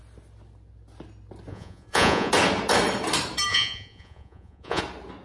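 Hammer striking the steel hardware of a sectional garage door: four or five sharp metal clanks with ringing, in quick succession about two seconds in, then a lighter knock near the end.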